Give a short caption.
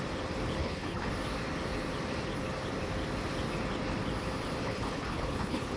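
AH-64 Apache attack helicopters running on the ground, rotors turning: a steady rush of rotor and twin-turbine engine noise.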